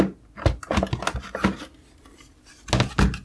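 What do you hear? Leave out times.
Plastic case of an Amiga A600 being handled, pressed and opened: scattered clicks and knocks.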